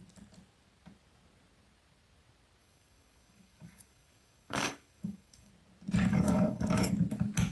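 Metal padlock being handled: after a quiet stretch, two sharp clicks about four and a half seconds in, then a run of rattling and clicking near the end.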